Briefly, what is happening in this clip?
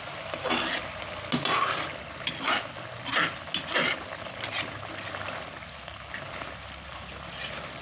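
Chili-garlic sambal frying in oil in a pan, sizzling steadily while a metal spatula stirs it. The spatula scrapes and knocks against the pan in bunches of sharp clicks.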